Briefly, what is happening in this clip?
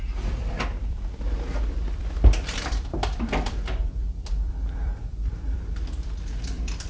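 A round metal doorknob being turned and rattled, its latch clicking, as a metal door is worked open: irregular clicks and knocks.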